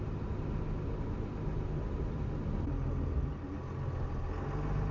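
Cummins 12-valve 6BT diesel of a 1973 Chevy C30 ramp truck running under way, heard from inside the cab as a steady low drone with road noise. It eases off briefly about three and a half seconds in and then picks up again.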